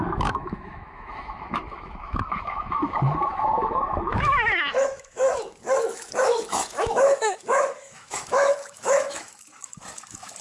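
A husky-akita mix dog whining in a long, wavering tone for about five seconds, then giving a run of short, pitched barks, about two a second, that stop near the end.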